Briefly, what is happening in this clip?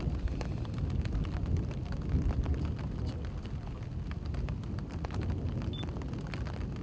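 Outdoor ambience.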